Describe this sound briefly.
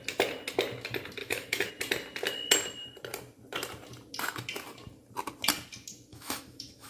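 Stainless-steel screw-type chakli press being cranked.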